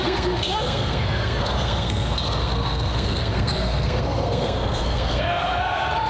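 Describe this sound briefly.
Live sound of a basketball game in a large gym: a basketball bouncing on the hardwood court, with indistinct voices of players and spectators echoing around the hall.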